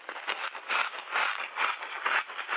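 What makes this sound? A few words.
ice chewing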